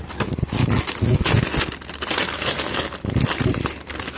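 Thin tissue wrapping paper in a shoe box crinkling as hands pull it open, a run of irregular crackles and rustles.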